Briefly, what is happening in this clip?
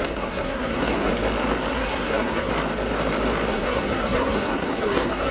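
Delta 8-inch benchtop drill press running with an abrasive disc in its chuck, a piece of sheet aluminum held against the disc to clean up its surface: a steady motor hum under a continuous grinding rasp.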